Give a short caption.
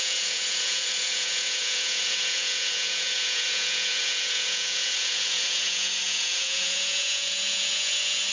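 Align T-Rex 500 electric RC helicopter's motor and rotor head spooling up.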